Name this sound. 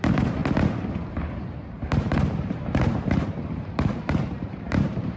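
fireworks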